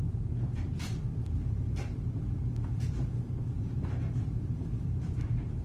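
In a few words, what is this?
footsteps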